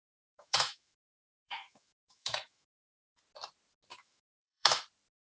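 Computer keyboard keystrokes while code is typed: about seven separate, irregularly spaced clicks, with silence between them.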